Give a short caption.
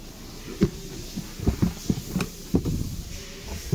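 Cardboard box being handled and pulled open by gloved hands: a run of irregular scrapes, rustles and dull knocks of the flaps and panels, over a faint steady hum.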